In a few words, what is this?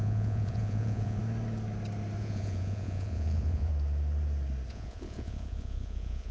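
diesel engine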